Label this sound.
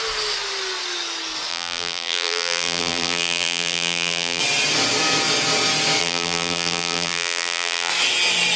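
angle grinder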